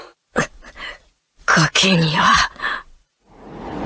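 A woman's short, strained vocal sound about two seconds in: a breathy burst followed by a wavering sigh. A brief faint click comes before it, and the rest is nearly quiet.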